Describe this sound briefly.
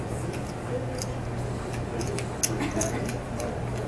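Poker chips clicking as players handle their chip stacks: irregular light clicks.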